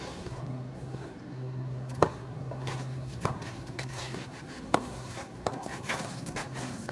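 A tennis rally: a ball struck by rackets, giving sharp hits about a second and a half apart that start roughly two seconds in. Players' footsteps and shoe scuffs on the court come between the hits.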